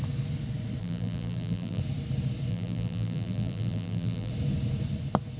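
Wood fire burning in a small wood stove, a steady low rumble with a hiss over it. A single sharp click near the end.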